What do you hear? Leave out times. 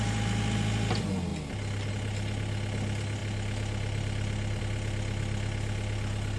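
LiuGong hydraulic excavator's diesel engine running steadily while the boom and bucket draw in through the soil.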